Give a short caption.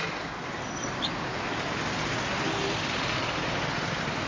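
Diesel tractor engines idling with passing highway traffic, a steady mix of engine hum and road noise.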